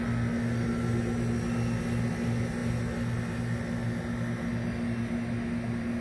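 Steady machine hum with a low drone that pulses evenly, about three times a second.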